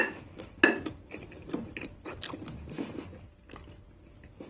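A person chewing a mouthful of food, with irregular soft crunching and mouth noises that thin out near the end.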